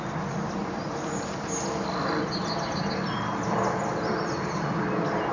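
Steady low hum of distant traffic, with faint high bird chirps through the middle.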